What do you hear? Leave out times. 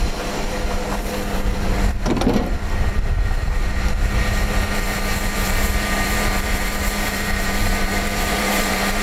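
Heavy truck's diesel engine running steadily at a constant speed: an even hum over a rough low rumble.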